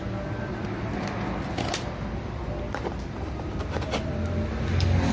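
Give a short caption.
A small knife cutting and scraping at the tape and cardboard of a tightly packed parcel, with a few sharp irregular clicks.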